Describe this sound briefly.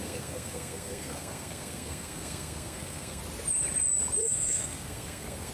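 Bird calling.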